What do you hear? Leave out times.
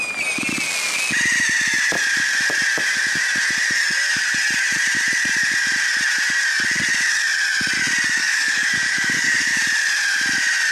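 Fireworks display: a rapid, continuous barrage of shell launches and bursts with crackle.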